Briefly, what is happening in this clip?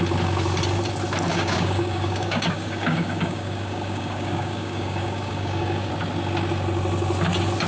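JCB 3DX backhoe loader's diesel engine running under load while the backhoe works through brush, with scattered sharp cracks and knocks.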